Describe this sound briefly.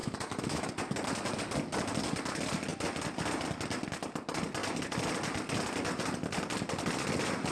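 A 1000-cracker firecracker string (a "1000 wala" ladi) going off in a loud, rapid chain of bangs. It starts with a crack, pauses briefly.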